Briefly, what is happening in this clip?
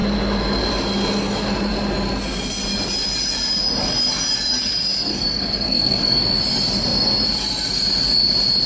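A set of Norfolk Southern SD40E diesel locomotives running past, engines rumbling.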